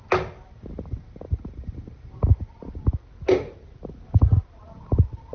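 Machete striking a coconut to cut it open: two sharp, ringing strikes about three seconds apart, with softer dull thuds between and after them.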